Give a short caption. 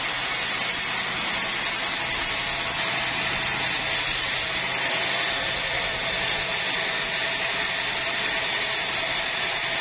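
Sawmill band saw running and cutting red meranti timber into boards. It makes a steady, unbroken machine noise.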